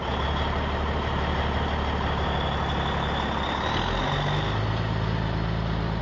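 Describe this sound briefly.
Heavy diesel truck engine running.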